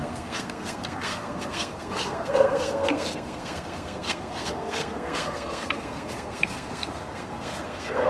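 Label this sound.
spray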